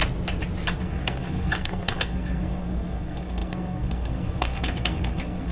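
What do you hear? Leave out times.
Computer keyboard being typed on: irregular runs of key clicks coming in short bursts, over a steady low hum.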